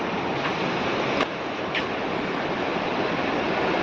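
Flooded river rushing over rocks: a steady water noise that grows slightly louder, with two light clicks near the middle.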